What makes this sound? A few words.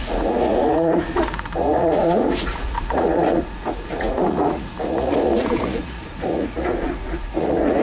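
puppy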